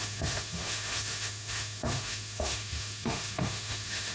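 Wooden spatula stirring pork belly and red curry paste around a nonstick wok, with a light sizzle of frying under it. The spatula knocks and scrapes against the pan about half a dozen times at irregular intervals.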